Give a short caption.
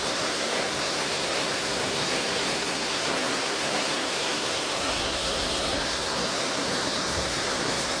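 A tall waterfall of about 100 metres of free fall, heard from close to its base: a steady, loud rush of falling water, with brief low thumps now and then.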